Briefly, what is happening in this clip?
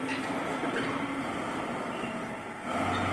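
Wood lathe running while a long hand-held turning tool scrapes and cuts a large spinning wooden cylinder: a steady rumble and scrape with a low hum, and a few sharp clicks.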